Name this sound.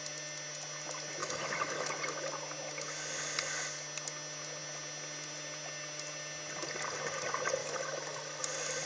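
scuba regulator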